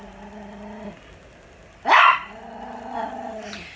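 An agitated dog growling steadily, with one sharp bark about two seconds in, followed by more growling.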